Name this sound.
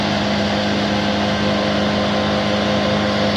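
wood chipper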